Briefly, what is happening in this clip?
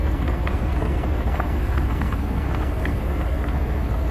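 Pickup truck engine running with a steady low rumble as the truck creeps forward on gravel, pulling a tow strap to a boat trailer. Scattered clicks and crunches from the tyres on gravel.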